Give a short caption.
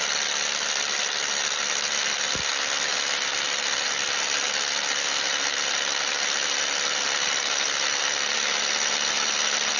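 Rotary hammer drill with a carbide masonry bit boring into concrete through a Bosch HDC200 dust-extraction attachment, running steadily with a high whine.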